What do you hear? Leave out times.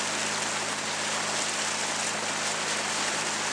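Dragon boat paddles splashing and water rushing past the hull in a steady, even hiss, with a steady low hum underneath.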